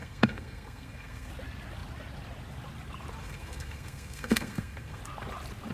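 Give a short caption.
A wire-mesh fish trap shaken and emptied over a plastic bucket.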